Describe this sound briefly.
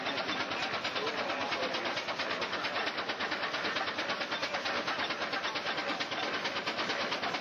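Steam traction engine running, a dense rapid mechanical clatter.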